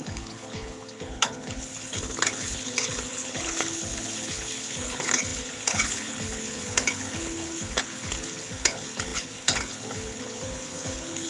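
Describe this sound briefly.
Chopped onions and ginger-garlic paste sizzling steadily in hot ghee in a steel pan.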